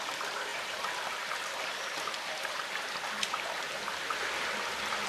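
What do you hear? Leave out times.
Steady rain falling in a thunderstorm, with single drops ticking close to the microphone.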